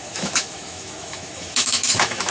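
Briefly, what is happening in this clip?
Plastic scanner housing parts clicking and rattling as the covers are worked loose and handled by hand.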